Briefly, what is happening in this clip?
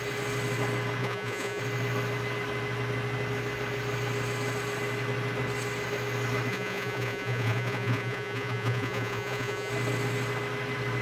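Metal lathe running steadily, spinning a pool cue shaft while a cutting tool trims the new cue tip down to the ferrule: a steady motor hum.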